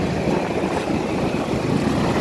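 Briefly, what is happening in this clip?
Motorcycle engine running steadily while riding, with wind rushing over the microphone.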